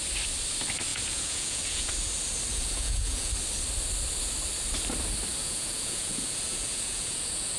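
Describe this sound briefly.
Steady high-pitched insect drone.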